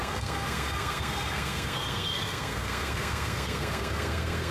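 Steady rumble of riding on a moving motorbike: engine and road noise mixed with low wind buffeting on the microphone.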